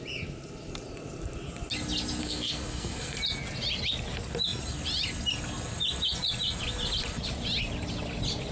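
Small birds chirping and tweeting outdoors: many short, high notes scattered irregularly, starting about one and a half seconds in, with a single sharp click near the middle.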